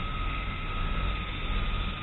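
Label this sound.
boat engine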